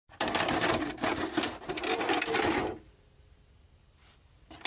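Videocassette recorder taking in and loading a VHS tape: a burst of clattering and whirring from the tape mechanism for about three seconds, then a faint hiss and a couple of clicks near the end.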